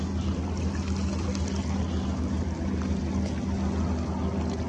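A steady low motor drone with a constant pitch over a hiss of moving water.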